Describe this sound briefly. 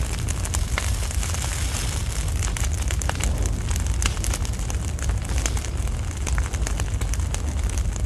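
A large fire burning.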